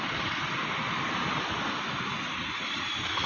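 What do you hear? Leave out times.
Motor vehicle running while riding, with a steady rush of wind and road noise buffeting the microphone.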